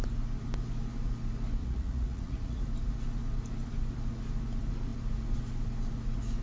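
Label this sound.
hum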